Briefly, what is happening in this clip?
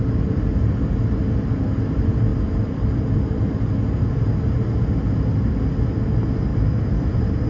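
Airliner's jet engines idling, heard inside the passenger cabin as a steady hum with a faint high whine, while the plane holds short of the runway before take-off.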